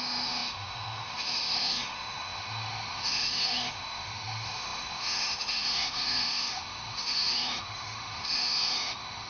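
Dremel rotary tool with a small grinding stone whirring steadily. A harsh, high grinding rasp comes in short passes every second or so as the stone is touched to a small steel C-clip held in pliers, grinding back its ear a little at a time so it will seat.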